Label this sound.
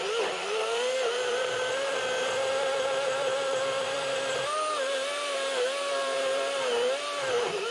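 chainsaw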